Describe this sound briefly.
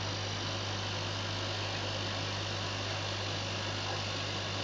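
Aquarium equipment running steadily, an air pump driving a stream of bubbles: a constant low hum with an even hiss over it.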